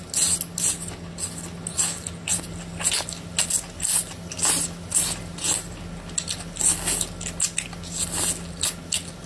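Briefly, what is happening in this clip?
Close-up eating sounds of chewing and sucking on canned spicy octopus tentacles: irregular wet smacks, clicks and slurps from the mouth.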